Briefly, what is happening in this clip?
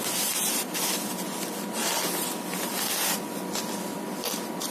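Hands rubbing and smoothing a sheet of paper on a table, in short rustling strokes with a couple of light taps.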